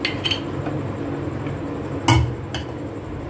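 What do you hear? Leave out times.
Steel spoon and stainless steel bowls clinking against the rim of a steel mixer-grinder jar as ingredients are added: a few sharp clinks.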